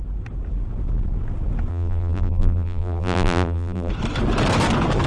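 Vehicle road noise with a steady low rumble, scattered knocks and a long loud rush of noise in the second half. It cuts off suddenly near the end.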